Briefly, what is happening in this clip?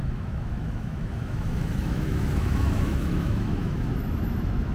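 City street traffic: a steady low rumble of cars and motorbikes going past.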